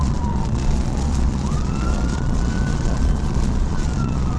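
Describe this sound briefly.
Emergency vehicle siren heard from inside the response car. It opens with a fast yelp.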